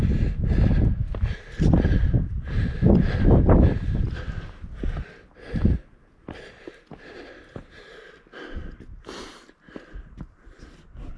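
Gusts of wind buffeting the camera microphone on an exposed rocky mountain ridge, heavy and uneven for the first six seconds, then dropping to softer scattered gusts, with the walker's breathing.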